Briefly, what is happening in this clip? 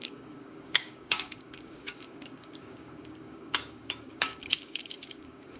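Irregular sharp metallic clicks and clinks of vice grips gripping and working at a part on a cast-iron Ford FE engine block, some with a short ring, over a steady low hum.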